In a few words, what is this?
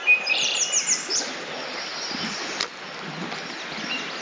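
bird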